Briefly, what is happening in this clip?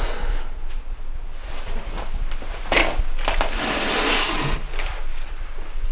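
Someone handling things on wooden shelves in a small room.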